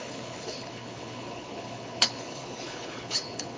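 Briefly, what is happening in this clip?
Cooking utensils knocking and clinking against a crepe griddle and work surface as the crepe is spread, lifted and moved.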